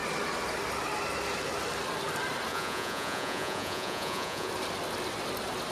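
Steady rush of water from a large indoor water-table fountain, with water sheeting across the surface and spilling over the rim of the basin.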